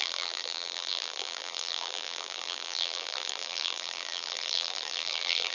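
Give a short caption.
Wild birds calling.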